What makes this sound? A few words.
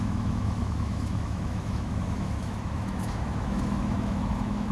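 car engine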